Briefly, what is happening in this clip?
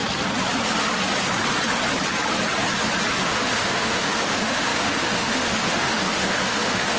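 A small rocky stream running steadily, an even rush of water over stones.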